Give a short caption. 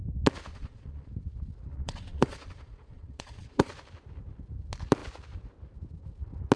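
Piroff 100-shot, 1-inch consumer fireworks battery firing.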